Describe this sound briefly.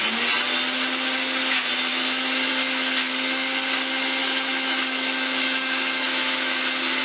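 Electric mixer grinder running steadily, grinding coriander leaves, raw mango and curd into chutney in a small steel jar.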